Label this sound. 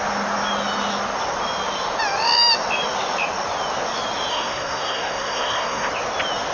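insects and birds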